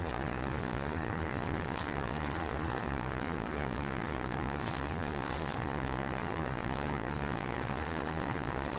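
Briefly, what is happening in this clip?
Strong wind buffeting the microphone of a storm-chase vehicle's 360° camera: a loud, steady rushing noise mixed with the vehicle's road noise as it drives through a severe thunderstorm's high winds.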